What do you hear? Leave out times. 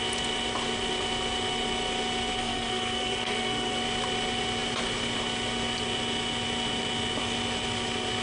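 Steady electrical hum and whine, several fixed tones held without change, with a few faint clicks.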